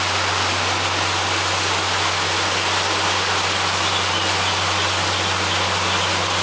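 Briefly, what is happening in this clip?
Steady rush of water pouring over and through a canal lock's upper gate, over the low steady hum of narrowboat engines.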